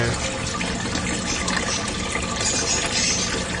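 Water trickling steadily in a turtle tank, with a faint low hum under it.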